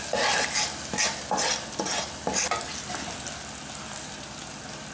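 Hot spice-infused oil sizzling as it is poured over ground chillies in a stainless steel pot. A wooden spatula scrapes and knocks against the metal about six times in the first three seconds, then stirs the mixture while the sizzle goes on steadily.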